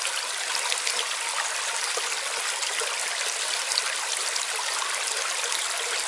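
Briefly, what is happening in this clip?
Forest stream running steadily: an even rush of flowing water with light trickling, unchanged throughout.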